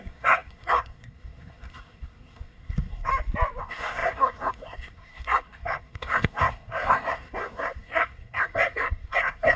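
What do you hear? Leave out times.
Pig-hunting dogs barking and yipping rapidly and repeatedly, baying a cornered wild pig in the brush.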